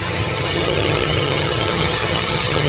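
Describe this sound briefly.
A workshop machine running steadily with a constant motor hum.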